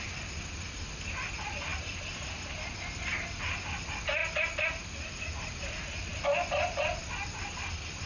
青蛙ㄚ 婆的家, Puli Township - Frog calls
Frog calls
Binaural recordings
Sony PCM D100+ Soundman OKM II